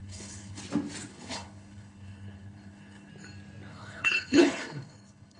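A stainless steel bowl clinks against a tiled floor about three and a half seconds in, a sharp knock with a brief metallic ring. Before that come a few short rustling handling noises.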